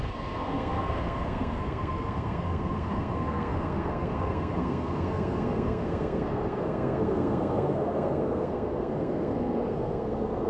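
JR East E259 series Narita Express electric train pulling out along the platform, with the steady rumble of its wheels on the rails and a faint whine from its motors that creeps up in pitch as it gathers speed.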